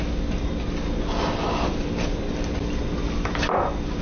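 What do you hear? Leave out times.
Kitchenware knocking against a bowl while cheese-bread dough is being mixed: four sharp knocks at irregular intervals over a steady low hum.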